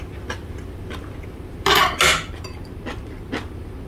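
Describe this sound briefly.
Tableware clinking during a meal.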